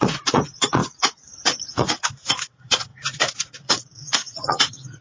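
Butchering a hanging carcass with a knife: a string of sharp, irregular clicks and snaps, two to four a second, as the blade cuts through meat and membrane. Faint high bird twittering comes and goes behind it.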